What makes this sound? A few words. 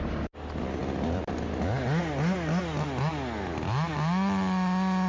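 chainsaw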